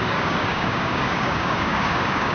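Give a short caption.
Boeing 737-800's CFM56-7B jet engines, a steady rushing sound as it comes in to land and touches down.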